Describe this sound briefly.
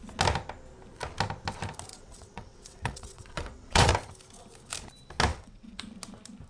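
Dry-erase marker writing on a whiteboard: scratchy strokes and small taps.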